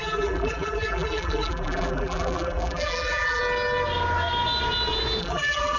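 Motor vehicle horns honking in heavy road traffic: several long, steady blasts at different pitches, one after another and partly overlapping, over the low rumble of engines.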